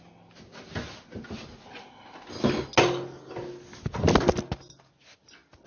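Irregular handling noise: knocks, bumps and rustling as an electric utility heater is set down and its cord plugged in, with the phone jostled close by. The loudest knocks come about two and a half and four seconds in.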